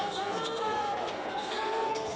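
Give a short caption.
Basketball game on a hardwood court: the ball bouncing and sneakers squeaking in short chirps as players move, over the murmur of spectators' voices in the arena.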